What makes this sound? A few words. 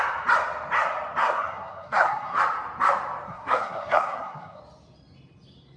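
dog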